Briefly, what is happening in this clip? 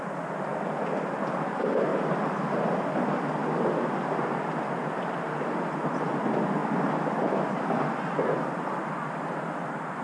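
Steady outdoor background din of distant traffic, swelling a little now and then.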